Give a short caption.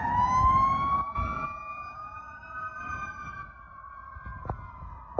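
Emergency sirens of a passing ambulance and fire department squad truck.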